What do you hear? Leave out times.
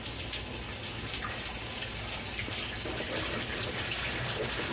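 Hot water running into the tub of a top-loading washing machine as it fills.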